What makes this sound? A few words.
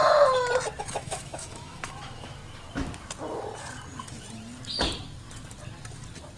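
rooster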